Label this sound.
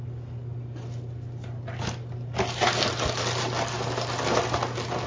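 plastic packaging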